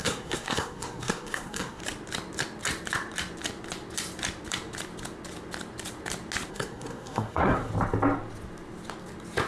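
A tarot deck being shuffled by hand: a quick run of light card clicks, several a second, then a couple of louder knocks about seven and a half seconds in as the cards are handled more firmly.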